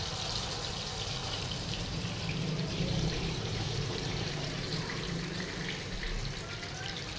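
Hot oil sizzling steadily in a kadai as marinated chicken leg pieces are laid in to fry.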